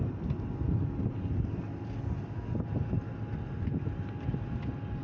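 Wind buffeting the microphone on a boat's deck at sea, over the steady rumble of the boat running; a faint steady tone comes in about two seconds in.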